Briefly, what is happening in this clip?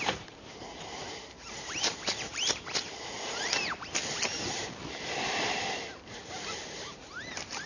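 Oily cloth rag rubbed up and down a shotgun's steel barrels while polishing: rustling wipes with many short squeaks that rise and fall in pitch, and a few light clicks.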